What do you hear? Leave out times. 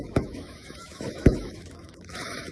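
Aerial fireworks going off.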